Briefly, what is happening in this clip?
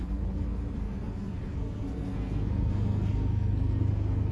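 Detroit Diesel engine of a Flxible Metro transit bus, running without an exhaust tip and heard inside the passenger cabin, a steady deep rumble that swells and eases several times.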